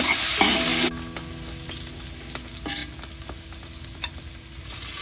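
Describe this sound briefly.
Pork ribs sizzling in hot oil in a large aluminium pot, stirred with a metal spoon that clinks against the pot now and then.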